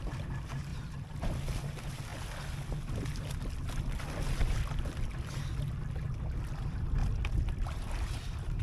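Wind buffeting the microphone as a steady low rumble, over the wash of sea water, with a few faint knocks.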